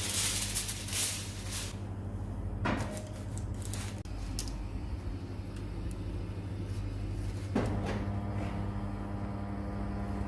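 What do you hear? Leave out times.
Kitchen handling sounds: parchment paper and aluminium foil crinkling, with knocks and clatter from the oven's wire rack and door.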